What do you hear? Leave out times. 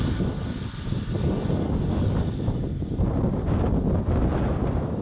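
John Deere tractors with trailed mowers, running steadily as they mow grass, heard from a distance.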